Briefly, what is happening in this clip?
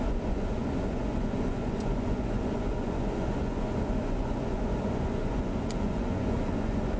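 Steady, even rumble of heavy vehicles on a snow-covered highway: engine and road noise from a line of snowplow trucks plowing the lanes.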